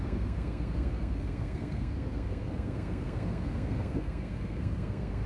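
Wind buffeting the microphone over the steady rush of Niagara's Horseshoe Falls and its churning river, a loud, even low rumble.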